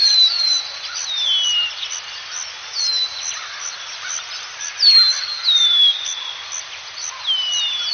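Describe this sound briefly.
Ambient forest sounds.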